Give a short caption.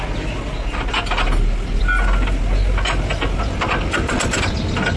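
Long-handled socket wrench working a bolt on a heavy truck's rear brake and hub assembly: irregular metallic clicks and clinks.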